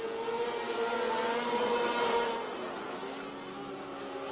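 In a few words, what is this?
race car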